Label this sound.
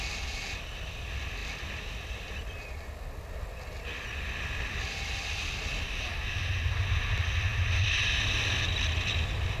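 wind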